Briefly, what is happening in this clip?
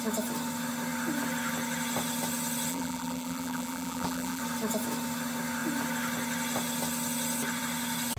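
Electric potter's wheel humming steadily while a metal trimming tool scrapes thin shavings off a white porcelain sake cup spinning upside down on a clay chuck.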